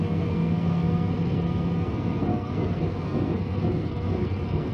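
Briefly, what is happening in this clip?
Scania K310 coach's rear-mounted 8.9-litre five-cylinder turbo-diesel (DC9) engine running, its pitch rising and falling slightly.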